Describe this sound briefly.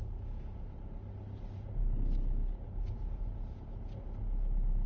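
Car engine running at low speed during a reverse parallel-parking manoeuvre: a low rumble that rises and falls in level several times.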